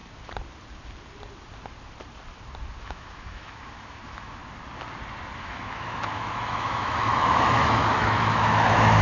Road Václavice, Provodov-Šonov, Czechia - silnice první třídy Václavice
Chůze lesem směrem k silnici a na křižovatku s pomníkem padlým vojákům 1866